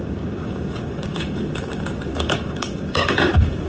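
Plastic packaging crinkling and crackling in short, scattered clicks as a wrapped packet is handled and opened, with a louder run of crackles about three seconds in and a brief low thump just after.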